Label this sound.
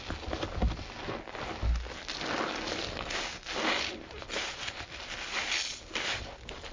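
sponge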